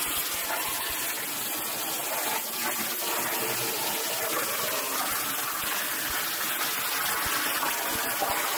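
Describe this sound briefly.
CNC plasma torch cutting hot-rolled steel sheet, a loud steady hiss of the arc and air jet.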